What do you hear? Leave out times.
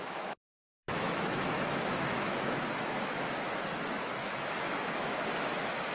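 Steady rush of ocean surf mixed with wind on the microphone.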